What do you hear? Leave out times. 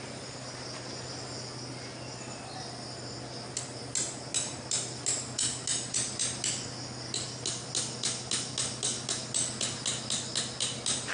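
Metal tent pegs being hammered into the ground.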